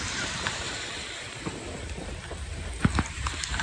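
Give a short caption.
Heavy downpour: a steady hiss of rain pouring onto a wet road, with large drops striking the camera as sharp clicks every so often.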